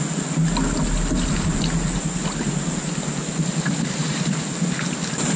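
Water sloshing with faint small splashes as a person wades chest-deep through lake water among floating water spinach, over a steady faint hiss; it begins just after a brief drop-out at the start.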